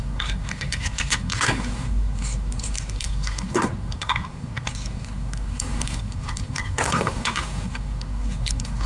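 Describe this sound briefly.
Thin metal blade cutting into a hard bar of soap.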